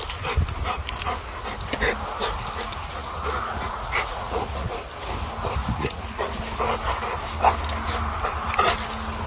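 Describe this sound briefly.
A dog panting close by, with wind rumbling on the microphone.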